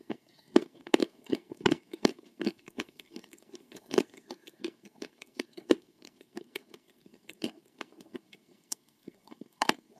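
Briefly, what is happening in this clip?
Close-miked biting and chewing of hard, crunchy pieces: irregular sharp crunches and crackles, one after another.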